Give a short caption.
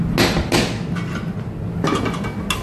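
Metal clinks and taps as flat sheet-metal clock parts, nuts and a small open-end wrench are handled and knocked against each other, over low rubbing from handling.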